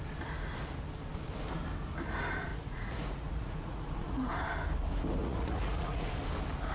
Sound effects > Human sounds and actions
couple love sex
a little chapter of sex of a couple in love